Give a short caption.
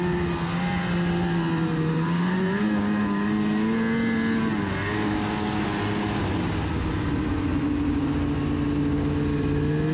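2002 Arctic Cat ZR800 snowmobile's two-stroke twin engine running under way, its pitch climbing and dropping again and again as the throttle is worked.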